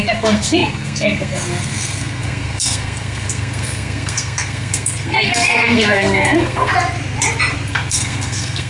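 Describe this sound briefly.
Wire-mesh frying strainer clinking and scraping against an aluminium kadai of hot oil, in a run of small metal knocks.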